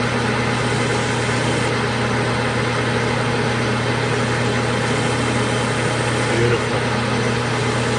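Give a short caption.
Metal lathe running steadily with an even motor hum while its cutting tool turns a recess into the face of a spinning metal workpiece.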